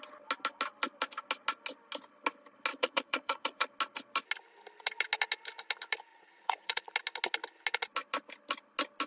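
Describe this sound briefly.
A kitchen knife chopping quickly on a wooden cutting board in long runs of sharp taps.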